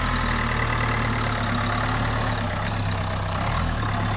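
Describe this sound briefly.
Dacia Duster driving slowly across a grassy field toward the listener.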